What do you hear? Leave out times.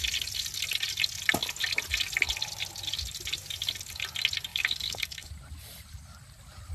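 Fish frying in hot oil in a wok.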